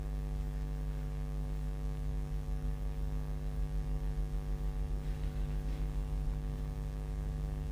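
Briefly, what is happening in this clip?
Steady electrical mains hum.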